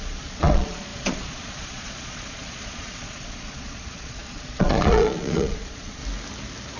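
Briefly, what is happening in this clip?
Eggs, mushrooms and tomatoes frying in a pan with a steady sizzle, broken by a few short knocks and clatters.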